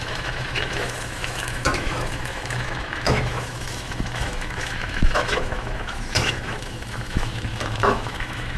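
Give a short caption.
Saltfish (salted cod) with onion, tomato, scallion and pepper frying in vegetable oil, sizzling steadily, while a utensil stirs and now and then clicks and scrapes against the pan.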